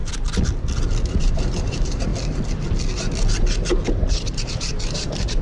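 Hobie Compass kayak's plastic hull scraping and rubbing along a barnacle-crusted bridge piling, with a dense run of quick crackling ticks over water sloshing between hull and piling.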